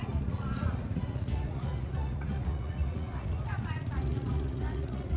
Erchong Floodway, Sanzhong District, New Taipei City - singing
Square in front of the temple, a group of people are singing, Rode NT4+Zoom H4n
Sanzhong District, New Taipei City, Taiwan, 12 February 2012